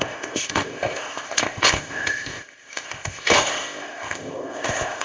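Light rustling and small clicks of a paper shipping label being handled, then one short, sharp rip about three and a half seconds in as the label is torn off the label printer.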